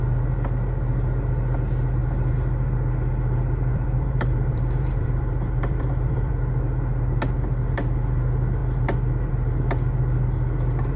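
Steady low hum inside a car, with a few faint light clicks, cutting out suddenly near the end.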